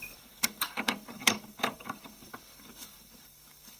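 Light metal clicks and taps of a brass gas hose fitting being screwed into a TIG welder's gas inlet and tightened with a spanner: about eight short clicks in the first two and a half seconds.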